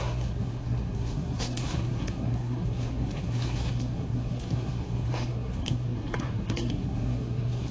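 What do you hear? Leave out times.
Steady low hum with scattered light clicks and rustles, typical of craft supplies being handled.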